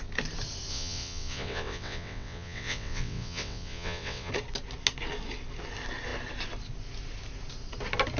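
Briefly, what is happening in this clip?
Irregular small clicks and taps of thin metal cutting dies and a clear acrylic cutting plate being handled and set down on a tabletop.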